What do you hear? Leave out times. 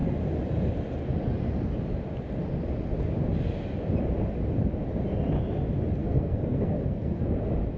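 Wind rushing over a helmet-mounted camera's microphone while cycling, mixed with road and traffic noise.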